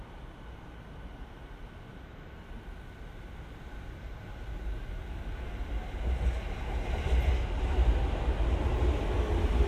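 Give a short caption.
JR East 205 series electric train running into the platform and braking.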